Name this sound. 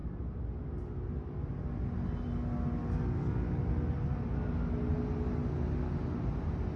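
traffic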